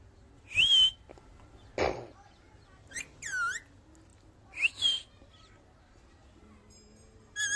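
Indian ringneck parakeet giving about five short, high-pitched calls and whistles, several rising in pitch, each lasting well under half a second.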